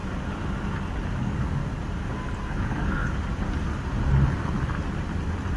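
Low, uneven rumble of wind buffeting the microphone over distant city traffic, with a stronger gust about four seconds in.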